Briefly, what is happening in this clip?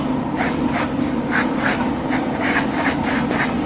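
Pencil scratching on sketchbook paper in many short, irregular sketching strokes, over a steady low hum.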